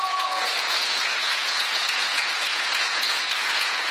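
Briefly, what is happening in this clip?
An audience clapping together, a dense and steady applause.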